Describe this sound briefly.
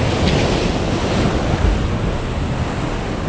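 Ocean swell surging and breaking against a sandstone rock ledge, a steady wash of surf, with wind buffeting the microphone.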